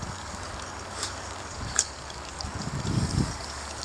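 Footsteps crunching on dry leaves and twigs, a few sharp steps under a second apart, over a steady rush of running flood water. A brief gust of wind hits the microphone about three seconds in.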